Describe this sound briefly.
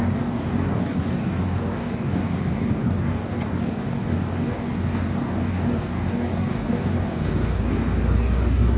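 Diesel passenger train locomotive running with a steady low rumble.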